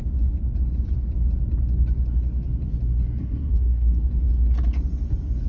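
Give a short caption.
Passenger bus heard from inside the cabin.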